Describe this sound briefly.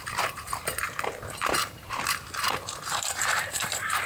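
Dogs, a large shepherd-type dog and a toy poodle, crunching and chewing dry kibble from their bowls, in quick, irregular crunches.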